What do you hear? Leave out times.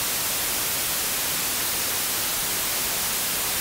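Steady white noise from a DAW signal-generator plug-in, an even hiss at a constant level. It is a test signal made to match the hiss component of an analog compressor emulation's noise.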